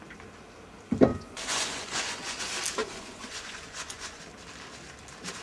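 Gloved hands handling a BSA three-speed motorcycle gearbox and its removed outer cover: a dull knock about a second in, then rustling with light metallic clicks.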